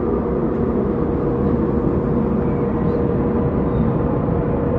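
DB class 111 electric locomotive hauling regional coaches on its approach into the station: a steady electric hum over a low rumble from the train.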